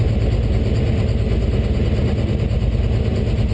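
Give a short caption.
First-generation Cummins 5.9-litre inline-six turbo diesel with a P-pump idling steadily, heard from inside the cab.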